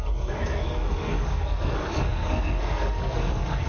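Ford 5.4-litre Triton V8 pulling hard after an automatic-transmission kickdown at about half throttle, revs climbing steadily, heard from inside the cabin along with road noise. The engine is fitted with an aftermarket throttle body spacer.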